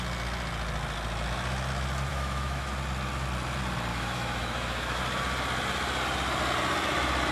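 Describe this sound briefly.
Mahindra Arjun Novo 605 DI-i tractor's turbocharged diesel engine running steadily under load as it pulls a cultivator through the soil.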